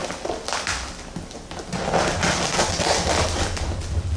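Serrated MAC knife sawing back and forth through a crusty ciabatta loaf, the crust crackling in a series of short strokes.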